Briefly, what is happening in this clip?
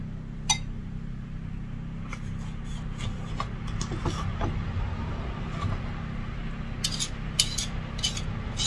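Metal spoons clinking and scraping against a glass mixing bowl and a plastic tub as curry paste is scooped out and stirred into a sauce.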